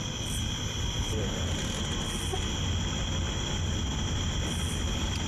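Night insect chorus of crickets: a steady, continuous high-pitched trilling of several even tones, over a low hum.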